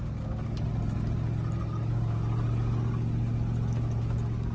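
Toyota Land Cruiser 100's V8 engine running steadily at low speed, heard from inside the cabin as an even low hum. A few faint clicks and knocks from the ride over a rocky track.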